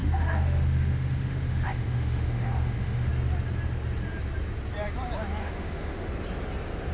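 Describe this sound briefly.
Steady low rumble of car engines idling on the street.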